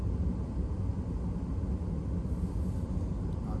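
Steady low rumble of a car being driven, heard inside the cabin: tyre and engine noise on a mountain road.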